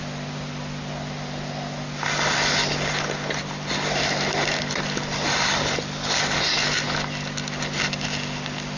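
Scraping and rustling as a baitcasting fishing rod and reel are handled, with a sharp click about four and a half seconds in, over a steady low hum.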